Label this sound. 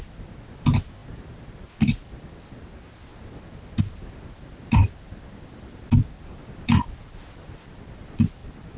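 computer clicks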